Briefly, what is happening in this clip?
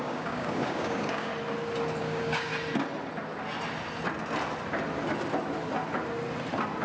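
Demolition excavators' diesel engines running steadily under load, with repeated metallic clanks, bangs and scraping of steel beams being cut and dragged into the scrap pile.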